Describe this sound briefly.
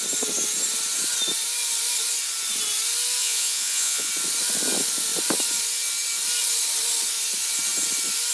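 Electric angle grinder running with an abrasive disc against the steel of a crowbar: a steady motor whine over a gritty grinding noise.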